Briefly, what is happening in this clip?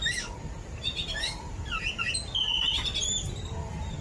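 A group of babblers ('seven sisters'), adults and caged chicks, chattering with rapid, harsh squeaky calls in bursts, as the adults feed the chicks.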